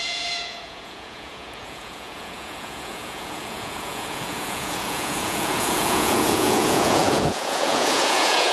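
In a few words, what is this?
passenger train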